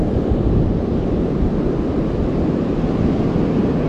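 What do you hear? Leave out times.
Ocean surf breaking and washing up a sandy beach, with wind buffeting the microphone.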